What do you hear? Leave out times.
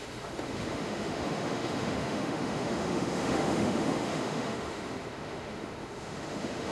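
Soft, steady rushing noise that slowly swells and fades.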